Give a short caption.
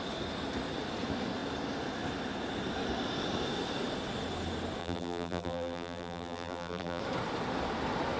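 Trams running along wet street tracks.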